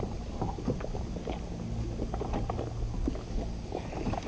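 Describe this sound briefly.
Small waves lapping and slapping irregularly against the hull of a small fishing boat, over a low steady hum.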